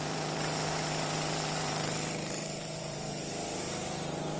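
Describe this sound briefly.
Onan twin-cylinder engine on an engine-driven welder, just started.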